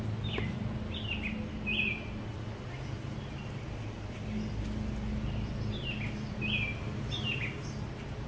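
A songbird calling in two short runs of quick chirps that slur downward, over a steady low hum.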